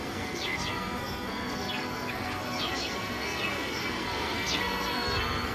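Birds calling with short whistles that fall steeply in pitch, often in pairs, two or three a second, over a faint steady whine.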